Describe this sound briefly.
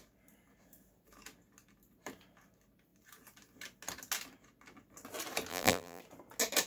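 Plastic clicks and rustling of wrapping as a plastic gaming headset is handled and unwrapped.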